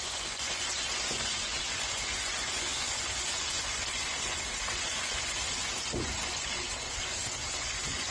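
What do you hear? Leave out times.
Diced garlic, onion and tomato sizzling in hot oil in a non-stick wok as they are sautéed and stirred with a silicone spatula: a steady frying hiss with a few sharp clicks from the stirring.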